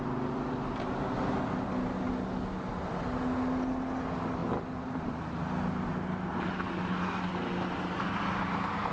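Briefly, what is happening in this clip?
Car engines running hard at full throttle in a highway roll race started from about 60 mph. The engine note holds steady.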